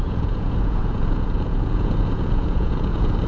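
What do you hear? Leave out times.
Honda Rebel 1100 DCT's parallel-twin engine accelerating away.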